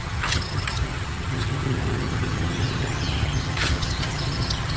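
A few sharp clicks from PVC fittings and a cement can being handled, over a steady low hum. Small birds chirp in the background.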